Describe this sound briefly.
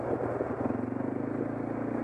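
Four-wheeler (ATV) engine running with a rapid, even beat while the tyres roll over a gravel road.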